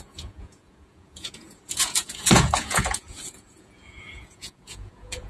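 Small handling noises from hand work at a repair bench: scattered light clicks, with a short burst of rustling and clicking about two seconds in.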